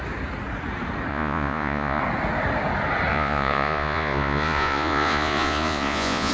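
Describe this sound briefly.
Jet airliner engines on final approach, passing low overhead: a broad engine noise that grows steadily louder.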